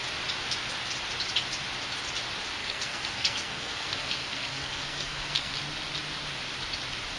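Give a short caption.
Steady rain falling.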